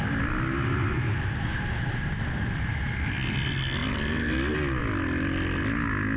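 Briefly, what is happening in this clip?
Motocross bike engine heard from on board while racing, the revs rising and falling again and again as the rider accelerates, shifts and rolls off through the track's straights and corners.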